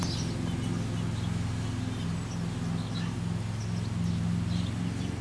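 A steady low machine hum, with small birds chirping now and then.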